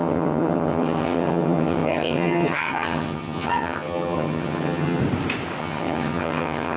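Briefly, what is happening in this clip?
Thunderstorm noise: a dense rush with low rumbling, from the storm cell around a funnel cloud.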